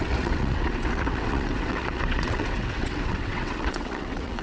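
Wind rushing over the camera microphone and the electric motorbike's tyres rolling on a dirt and gravel track, coasting at about 25 to 30 km/h with the motor drawing no power. It is a steady, rumbling noise.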